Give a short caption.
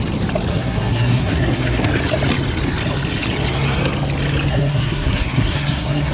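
Water trickling and pouring steadily over a low, steady hum.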